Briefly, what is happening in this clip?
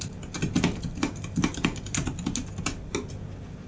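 Two steel spatulas chopping and tapping fast on a stainless-steel rolled-ice-cream cold plate, metal clicking on metal with scraping strokes, as chocolate and cookie pieces are chopped into the liquid ice-cream base.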